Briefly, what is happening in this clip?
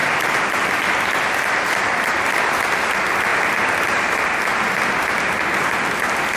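Audience applauding.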